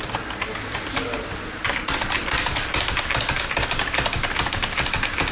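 Typing on a computer keyboard: a few scattered keystrokes at first, then quick, steady keystrokes from about two seconds in.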